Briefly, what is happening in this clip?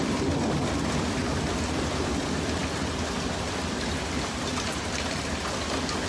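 Steady rain falling, with low thunder rolling several times.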